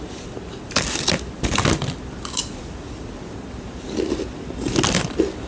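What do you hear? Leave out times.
Hot Cheetos crunching as they are bitten and chewed close to the microphone.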